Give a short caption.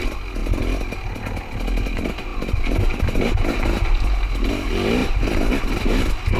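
Hard-enduro motorcycle's two-stroke engine revving up and down hard as it is ridden over rough, rocky trail. Short knocks and rattles come from the bike striking and bouncing over rocks.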